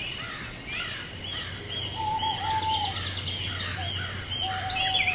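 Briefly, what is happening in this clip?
Birds singing and calling together over a steady high-pitched insect drone.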